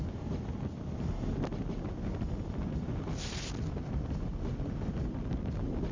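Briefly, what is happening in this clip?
Heavy wind noise on the camera microphone of a Suzuki SV650 riding at road speed.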